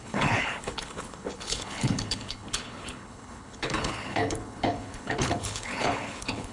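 Metal clinks, knocks and scrapes of a rotisserie spit rod being slid into its mounts on a grill, a handful of separate handling sounds with light clicking between them.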